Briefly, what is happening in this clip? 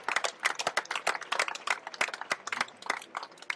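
Tennis crowd applauding, many hands clapping.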